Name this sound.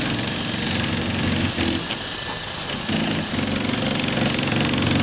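3D printer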